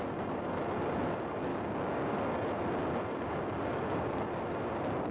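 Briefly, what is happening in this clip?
Parrot Disco fixed-wing drone in flight: the whine of its electric motor and propeller over rushing wind.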